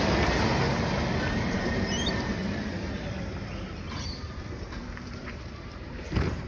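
Garbage truck driving away, its engine and tyre noise fading steadily as it recedes. A sharp knock comes near the end.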